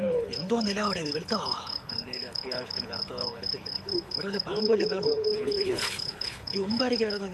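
Cricket chirping in a steady, evenly pulsed high trill that starts about half a second in, under men's dialogue.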